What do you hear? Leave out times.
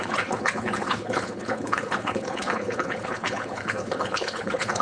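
Honey sizzling and crackling against a red-hot metal ball.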